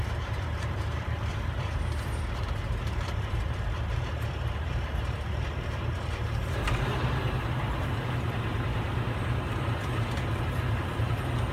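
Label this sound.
truck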